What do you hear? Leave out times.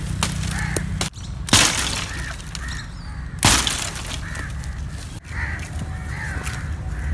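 Two sharp cracks of wood breaking.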